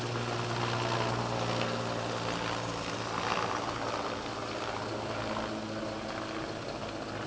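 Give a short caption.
Heavy truck engines idling and running along a road.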